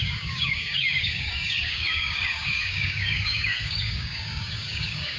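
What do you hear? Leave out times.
Many small birds chirping and twittering in quick, overlapping calls, over a steady low rumble.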